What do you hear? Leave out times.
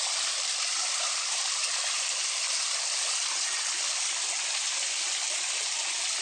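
Backyard pond waterfall and rock stream running steadily, with water spilling over a flat stone lip and down the stacked rocks.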